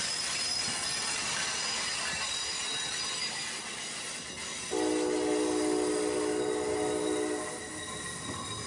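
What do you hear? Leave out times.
Amtrak passenger train of Amfleet cars behind an ACS-64 electric locomotive rolling past close by: a steady rumble with high-pitched wheel squeal throughout.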